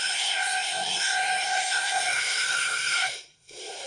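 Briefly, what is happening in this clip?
Small pneumatic right-angle polisher with a foam pad buffing polishing compound on fresh paint.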